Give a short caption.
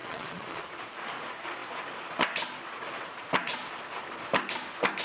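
Steady rain on a metal roof, with sharp cracks of a pneumatic nail gun driving nails into rough sawn ceiling boards.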